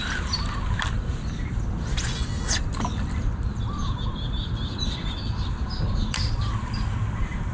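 Birds chirping over a steady low rumble, with two sharp clicks, one about half a second in and one near the end.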